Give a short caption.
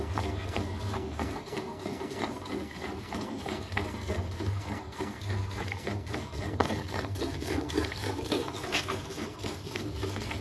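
Cow being milked by hand: milk squirting from the teats in quick, rhythmic jets into the vessel below.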